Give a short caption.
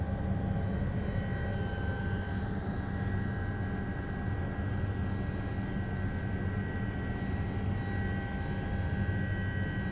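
Cabin noise of an IAR-316B (Alouette III) helicopter in cruise flight: the steady whine of its Turbomeca Artouste turboshaft engine, several high tones held level, over a steady low drone.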